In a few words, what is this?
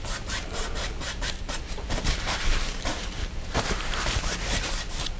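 paintbrush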